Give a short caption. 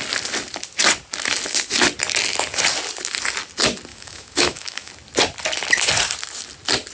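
Hands squeezing and stretching a large mass of glossy slime with small beads mixed in: soft squelching and crinkling.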